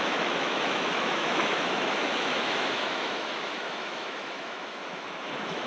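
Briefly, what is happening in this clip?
Ocean waves breaking and washing up on a beach.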